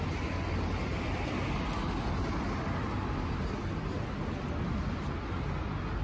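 Steady city street ambience: a continuous low traffic rumble.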